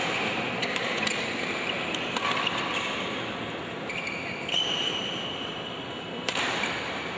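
Badminton rally: sharp cracks of racket strings hitting the shuttlecock every second or two, with brief high squeaks of shoes on the court floor, over a steady background noise of the hall.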